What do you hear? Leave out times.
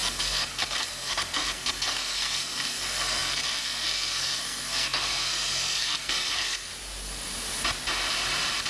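Air carbon arc gouging: the arc and the compressed-air jet make a loud, continuous crackling hiss as welded-on metal is blown off a steel bolt, over a low hum from the welder.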